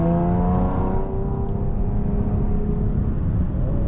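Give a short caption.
Nissan 350Z's V6 exhaust heard from inside the cabin, the engine still cold from a fresh start.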